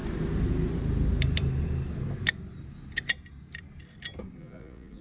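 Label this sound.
clutch cable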